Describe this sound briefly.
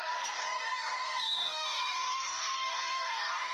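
Children shouting and calling out during a dodgeball game.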